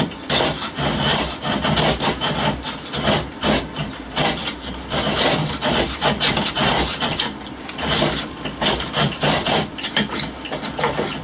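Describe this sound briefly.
Hand file scraping back and forth on a hardwood plane body in short, irregular strokes, taking off a little wood at a time to widen a fit that is still too tight.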